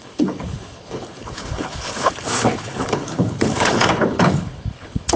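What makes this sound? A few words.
boat hull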